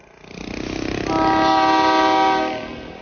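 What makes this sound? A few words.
train horn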